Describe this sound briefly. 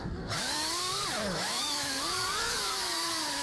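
GEPRC CineLog35 FPV cinewhoop's brushless motors and ducted propellers, heard from the drone's own camera, whining steadily with the pitch rising and falling as the throttle is pushed and eased through fast turns.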